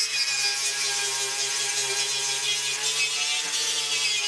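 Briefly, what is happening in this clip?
Electric angle grinder with a wire wheel scrubbing paint and rust off the steel grille shell of a 1953 Ford F100 truck: a steady motor whine whose pitch wavers and dips now and then, over the hiss of the wire bristles on the metal.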